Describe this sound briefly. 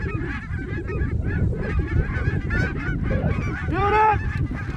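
Large flock of snow geese calling as it circles over a decoy spread: many overlapping high-pitched calls over a low rumble.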